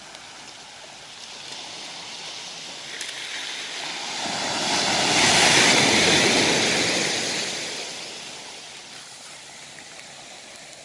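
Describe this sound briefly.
Small waves washing onto a sandy beach.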